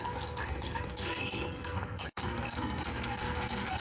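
Wire balloon whisk beating thick cream by hand in a glass bowl, its wires clicking against the glass in a rapid, uneven rhythm.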